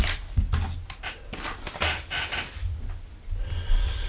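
Crinkling and tearing of a trading card pack's wrapper as it is peeled open, then lighter rustling as the stack of cards is handled. The sound comes in irregular bursts of crackle, busiest at the start and again in the middle.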